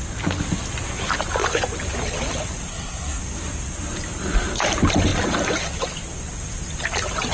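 Kayak paddling: paddle strokes dipping and splashing with small clicks and knocks, and a quick cluster of louder knocks about four and a half seconds in.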